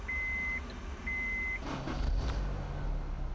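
A 2003 Honda S2000's warning chime beeps three times, about once a second, with the ignition switched on. About one and a half seconds in, its 2.0-litre four-cylinder engine starts and settles into a steady idle.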